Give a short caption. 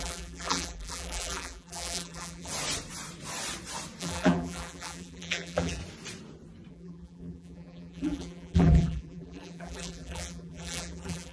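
Hand tools working on bathroom walls during renovation.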